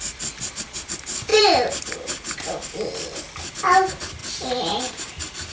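Pencil scratching on paper in quick short strokes as a child writes and colours in a workbook. A few brief, wordless murmurs from the child's voice come in between.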